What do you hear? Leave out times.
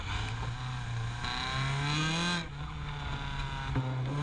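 Car engine and exhaust heard from beneath the car, revving up and down again and again as the car accelerates and lifts through an autocross course, over road and wind noise.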